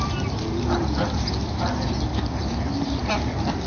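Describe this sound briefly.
Domestic geese and Muscovy ducks calling softly.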